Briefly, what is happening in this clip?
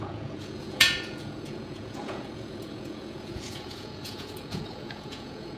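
Irregular sharp clicks and short crackling bursts as stainless steel square railing pipe is tack-welded at its joints.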